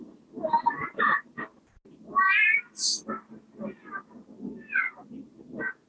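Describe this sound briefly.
A young child's short, high whining cries, several in a row with a few fainter sounds between, played back through the audio of a shared video.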